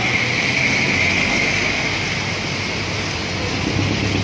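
Steady hiss of rain falling on a wet street, with traffic passing on the wet road and a low engine rumble about four seconds in.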